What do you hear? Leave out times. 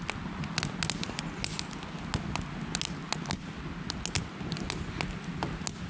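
Freshly lit kindling fire in a stack of split wood crackling as it catches.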